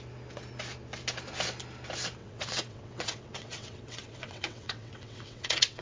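Self-adhesive paper wall-patch tape being folded and its backing peeled apart by hand: irregular papery crackles and ticks, thickest about five and a half seconds in.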